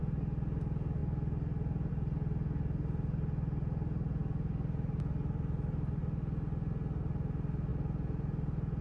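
Onan QG 2800i gasoline generator running steadily beneath the camper van, heard from inside as an even low hum; it is charging the house batteries.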